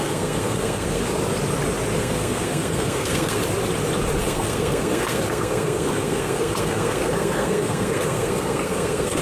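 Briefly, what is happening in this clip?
Shallow stream water flowing and sloshing as people wade through it, with a few short, sharp knocks or splashes. A thin, steady high-pitched tone runs underneath.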